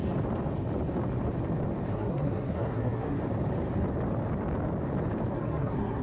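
Steady running rumble of the 16584 Latur–Yesvantpur Express moving along the track, heard from on board, with wind rushing over the microphone.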